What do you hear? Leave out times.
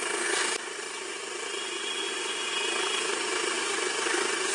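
Steady engine-like rumble with a hiss over it, the background of a roadside stall deep-frying banana chips in a large iron kadai.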